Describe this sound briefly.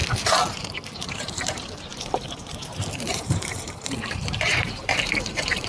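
Scallion pancakes frying in a wide pan of hot oil, the oil sizzling and crackling steadily.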